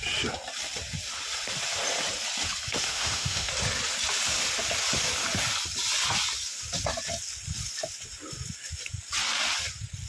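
Dry leaves and brushwood rustling and crackling as a harnessed draft horse walks through them, with dull low thumps throughout. A louder rustle comes about nine seconds in.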